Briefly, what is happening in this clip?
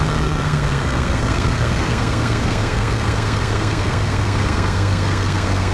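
Cobalt SS engine with an Eaton TVS 1320 supercharger on a 2.9 pulley, heard at the intake, pulling slowly under boost.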